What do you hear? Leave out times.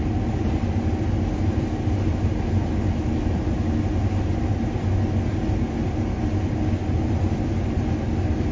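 Steady drone of a combine harvester's engine and threshing machinery, heard from inside the cab while it harvests corn.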